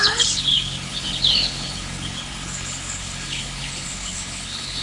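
Rural outdoor ambience: birds chirping during the first couple of seconds over a steady low hum, which cuts off abruptly at the end.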